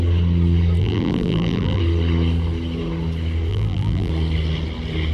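A loud, steady, low-pitched engine drone that wavers a little in pitch.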